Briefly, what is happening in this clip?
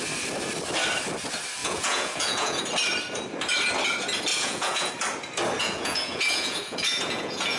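Glass bottles and jars clattering and clinking, many quick irregular knocks, as they are sorted by hand into the compartments of a glass-collection truck.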